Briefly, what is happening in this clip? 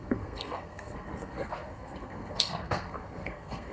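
A person eating beef stew and rice by hand: chewing and lip smacks with scattered small clicks.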